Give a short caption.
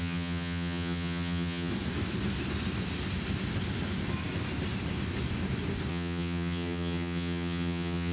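Freight train of covered hoppers and boxcars rolling past close by: a steady rumble and clatter of steel wheels on the rails.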